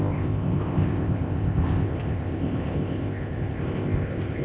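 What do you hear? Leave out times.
Steady road traffic rumble from a nearby street, with vehicles going past now and then.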